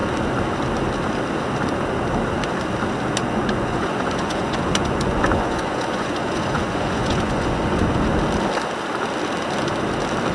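Rain pattering on the windshield and roof of a 1998 Toyota 4Runner, heard inside the cabin, over steady wet road noise from the tyres. Scattered single drops tick sharply on the glass, and the low rumble eases briefly near the end.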